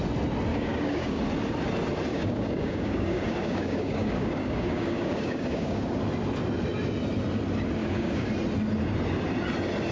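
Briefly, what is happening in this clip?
Double-stack container train's well cars rolling past: a steady rumble of steel wheels on rail with clickety-clack over the joints.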